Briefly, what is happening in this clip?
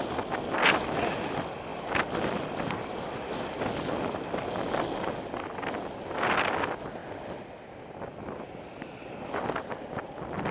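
Wind buffeting the microphone of a camera on a moving bicycle, with road noise, passing vehicles now and then, and several sharp knocks.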